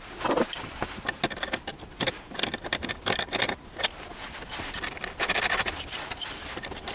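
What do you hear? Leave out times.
A small screw being driven into plywood with a driver bit.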